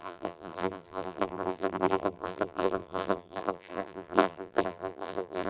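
Phillips screwdriver turning a small screw out of a plastic disc on a cardboard box: a quick, irregular run of small clicks and scratches.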